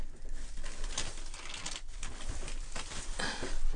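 Handling noise from packaging being moved about: irregular crinkling and rustling of plastic bags and cardboard with small taps and scrapes, close to the microphone.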